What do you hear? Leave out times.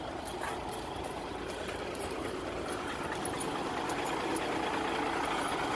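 Caterpillar 3406B inline-six diesel in a 1995 Freightliner FLD 120 idling after a start, its idle settling; the owner calls the engine bad.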